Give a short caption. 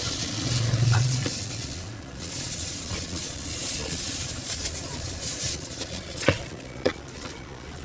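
A cardboard parcel box being opened and handled by hand: irregular scrapes, taps and knocks.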